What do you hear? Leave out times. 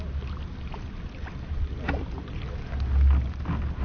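Wind buffeting the microphone in a low, gusting rumble, with scattered short splashes and taps of water against a small fishing boat.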